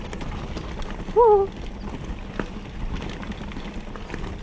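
Mountain bike rolling down a rocky dirt trail: a steady rumble of tyres on loose stones and wind on the mic, with scattered rattling clicks from the bike. A brief shout from a rider about one and a half seconds in.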